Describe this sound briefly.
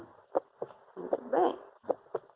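Recorded heartbeat played back.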